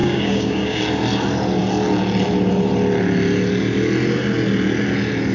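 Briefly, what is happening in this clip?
Mud bog truck's engine held at high revs as it churns through a mud pit, its pitch wavering slightly.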